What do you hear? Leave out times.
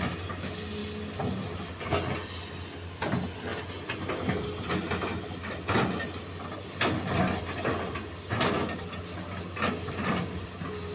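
Hitachi hydraulic excavator's diesel engine running steadily under load while it digs and swings.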